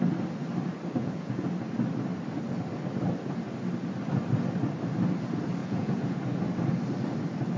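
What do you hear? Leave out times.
Distant aerial fireworks shells bursting in rapid succession, their booms running together into a continuous low rumble.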